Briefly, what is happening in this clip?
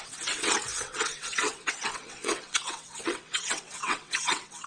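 Hard ice being bitten and chewed close to the mouth: many sharp crunches in quick succession.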